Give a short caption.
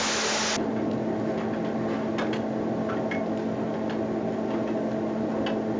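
Sawmill machinery running. The hydraulic pump and chain drive run with a few steady whining tones.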